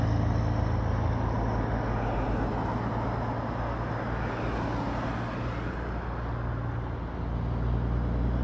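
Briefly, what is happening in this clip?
Heavy trucks and cars passing by on a wet road: a low diesel engine drone with tyre noise that builds as each vehicle nears.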